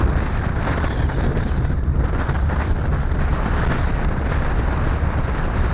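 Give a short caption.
Car driving along a road: a steady, loud mix of engine, tyre and wind noise heavy in the low end, with a few brief knocks along the way.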